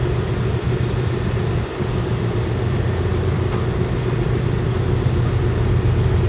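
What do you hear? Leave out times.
A training ship's engine running with a steady low rumble as it moves slowly in to berth.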